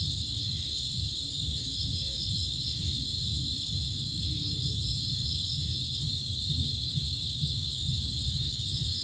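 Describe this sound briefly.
Insect chorus of crickets and cicadas.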